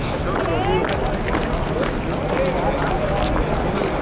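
A squad of soldiers marching in step on concrete, their boots striking together about twice a second, with voices in the background.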